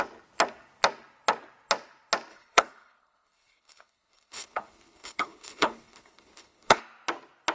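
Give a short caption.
The back of a hatchet head hammering nails through wooden roof shakes into a log rafter.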